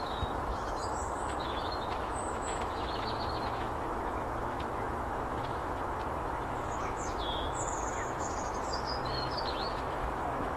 Daisy Dip, Swaythling, Southampton, UK - 002 Birdsong, child, mum playing football
In Daisy Dip, with a Tascam DR-40
2 January 2017